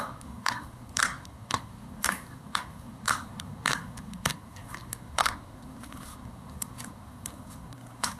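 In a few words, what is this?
slime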